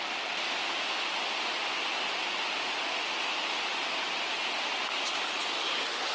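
Steady rush of water spilling over a small rocky waterfall into a pool. A single sharp click sounds about five seconds in.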